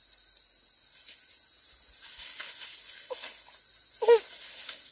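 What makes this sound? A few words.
insects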